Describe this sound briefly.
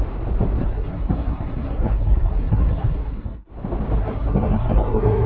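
Moving passenger train: a loud, continuous low rumble with rapid clatter of the coaches running over the track.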